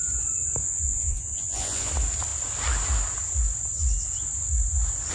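Steady high-pitched drone of insects, with uneven low rumbling underneath. A short voice comes in near the end.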